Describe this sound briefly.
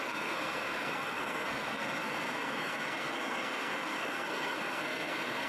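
Go System propane blowtorch burning with a steady hiss as its flame heats a brass pipe and end plate to melt a ring of solder.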